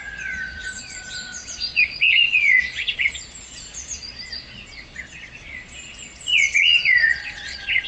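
Birdsong: several birds chirping and whistling, with two louder bursts of quick swooping calls, about two seconds in and again about six and a half seconds in.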